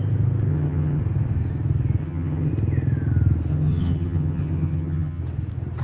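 A low engine running steadily at idle, a continuous rumble that swells slightly around the middle. Several faint, short, high descending whistled calls sound over it.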